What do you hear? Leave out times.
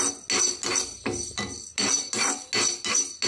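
A steel spoon stirring coriander and cumin seeds as they dry-roast in a metal kadai.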